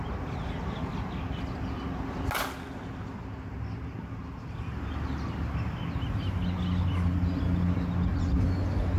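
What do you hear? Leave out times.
Metal bat hitting pitched balls.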